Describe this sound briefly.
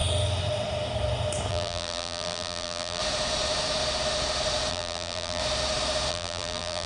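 TIG welding arc on chromoly tubing.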